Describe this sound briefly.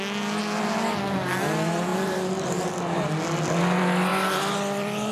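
Autocross race car engines revving hard on a dirt track.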